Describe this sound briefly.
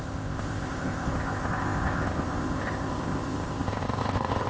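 Motorcycle engine running while riding in traffic, with road noise.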